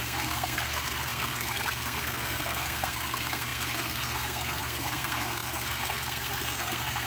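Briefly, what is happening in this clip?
Water jetting from a pond outlet and splashing steadily onto the surface of a koi pond, a constant, even rush.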